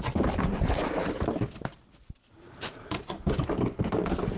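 Cardboard box and paper inserts being handled: rustling, scraping and light knocks. It comes in two bouts with a short lull in the middle.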